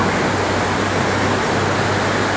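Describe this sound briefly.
Steady rush of a shallow river running fast over rocks, with a low steady hum underneath.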